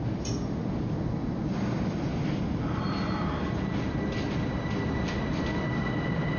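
Metro train heard from inside the car as it pulls out of a station: a steady low rumble of wheels and running gear, slowly getting louder, with a thin steady whine coming in about two and a half to three and a half seconds in as it gathers speed.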